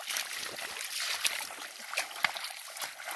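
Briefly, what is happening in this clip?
Bare feet wading through shallow muddy water and sucking mud, with irregular splashes and squelches from each step.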